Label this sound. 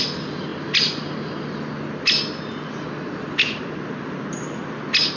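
bird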